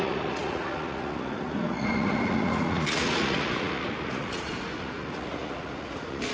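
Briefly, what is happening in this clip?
Badminton rackets smashing the shuttlecock.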